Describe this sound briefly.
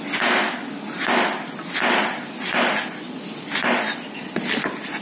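Kitchen knife chopping a peeled, roasted raw banana into small pieces on a wooden cutting board.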